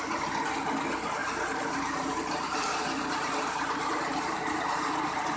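Grass chopper driven by a small petrol engine through a V-belt, running steadily and loudly while grass is fed through its cutter.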